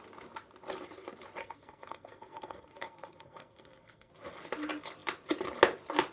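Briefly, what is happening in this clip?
Cardboard box and plastic packaging of a toy model horse being handled and pulled apart.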